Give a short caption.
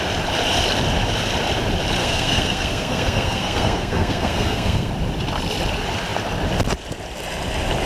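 Wind buffeting the microphone and waves splashing against the hull of a small wooden Mirror sailing dinghy under way in choppy water.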